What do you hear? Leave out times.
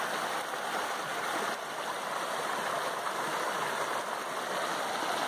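Shallow rocky stream running steadily, its water rushing and splashing over stones in small rapids.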